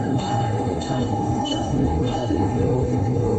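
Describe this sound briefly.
EMD GP38-2 diesel locomotive (KCSM 2051) rumbling past close by.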